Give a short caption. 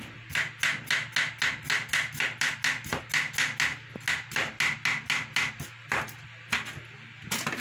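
Kitchen knife rapidly slicing a cucumber on a plastic cutting board.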